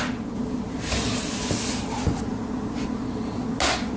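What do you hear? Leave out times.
Plastic corner tabs of a snap-on iPad case clicking as an iPad Air is pressed down into it.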